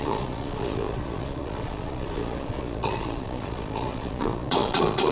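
Metal pots, pans and utensils clattering: a quick run of three or four loud clanks a little past four seconds in, over a steady background rumble.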